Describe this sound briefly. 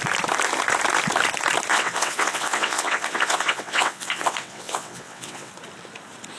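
A small group of people applauding.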